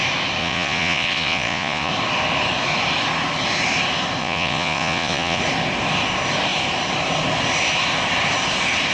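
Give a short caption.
Airbus A320-family airliner's two turbofan jet engines running steadily as it taxis: a loud, even whine with steady high tones over a rushing hiss.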